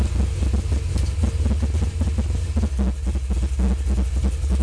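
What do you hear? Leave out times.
1968 Chevy C10 pickup's engine idling with a steady low exhaust rumble.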